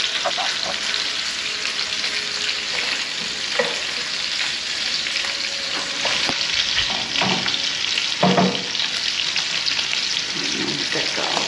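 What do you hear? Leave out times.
Sausage frying in a pan on a gas burner, a steady sizzle, browning toward a char. A few short knocks sound now and then.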